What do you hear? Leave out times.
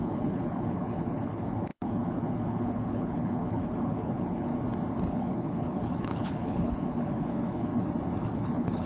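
Steady low background noise with a few faint rustles of trading cards being slid and handled.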